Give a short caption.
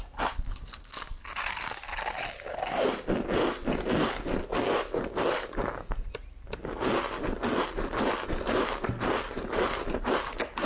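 A person biting and chewing crisp crinkle-cut snack crisps close to a lapel microphone.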